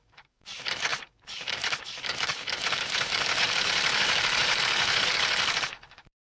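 A fast mechanical rattle of clicks, starting in short spurts, then running continuously and growing louder before cutting off suddenly about six seconds in.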